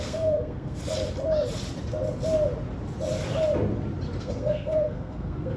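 Spotted dove cooing: short arched notes, mostly in pairs, repeating about once a second. Wind rumbles steadily underneath.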